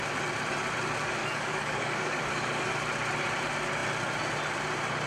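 Eurocopter Écureuil helicopter running on the ground after landing, its turbine and rotor giving a steady drone with a constant low hum.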